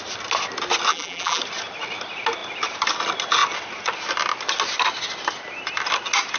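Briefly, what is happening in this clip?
Irregular small clicks and rubbing from handling a boost gauge and its mounting bracket as they are worked into a steering column gauge pod.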